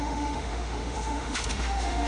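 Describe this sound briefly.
Komatsu PC88MR excavator's diesel engine running steadily as it digs dirt and swings to load a dump truck.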